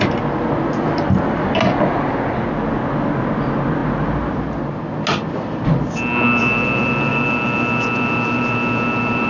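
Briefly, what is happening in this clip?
A few clicks and knocks of handling at a pen-turning lathe.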